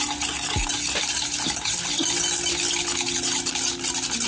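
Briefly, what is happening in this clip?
A metal utensil stirring batter in a stainless steel mixing bowl: a rapid run of scraping strokes against the bowl.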